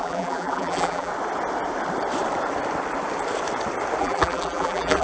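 Creek water rushing over rocks in a shallow riffle, a steady wash, with a few crunching footsteps on dry leaves and twigs.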